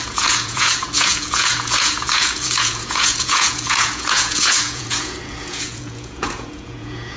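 Pepper grinder being twisted over raw chicken, a quick even run of dry crunching clicks at about four or five a second. The clicks stop about five seconds in, with one more near the end.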